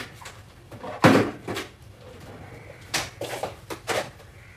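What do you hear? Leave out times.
Kitchen handling noises: a drawer and utensils knocking.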